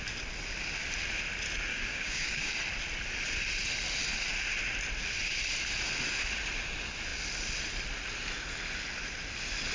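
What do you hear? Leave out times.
Small waves washing up onto a pebble beach.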